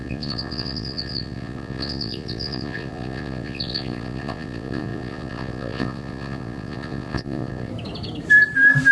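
Supermarket ambience: a steady low hum with scattered short high chirps, then a louder run of wavering squeaks near the end.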